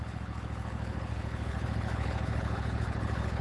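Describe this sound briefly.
Husqvarna LGT2654 lawn tractor's engine running steadily as the tractor drives along, with a fast, even pulse.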